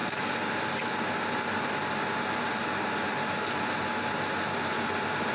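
Onions and ground spices cooking in oil in a stainless steel saucepan, a steady sizzling hiss with a faint constant tone underneath and a couple of faint ticks about half a second in.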